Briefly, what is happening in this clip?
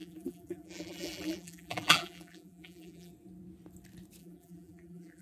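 A spoon spreading sweetcorn over a tray of mayonnaise-coated salad makes soft, wet scraping and small clicks.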